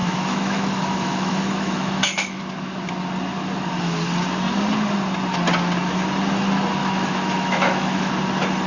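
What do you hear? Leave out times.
Rotomax XL GTCi compact drilling rig's engine and hydraulics running steadily while drill pipe is pulled.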